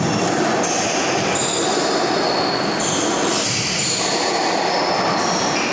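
Squash players' shoes squeaking on the court floor during a rally: many short, high squeals, one after another, over a steady background din.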